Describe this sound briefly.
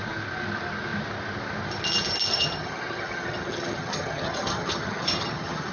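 Small steel hydraulic valve parts (spools, springs and end caps) clicking and clinking against each other and the cast-iron valve block as they are handled and fitted.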